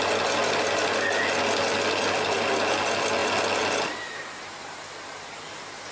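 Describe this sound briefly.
Singer electric sewing machine running at a steady speed, stitching along the edge of a curtain.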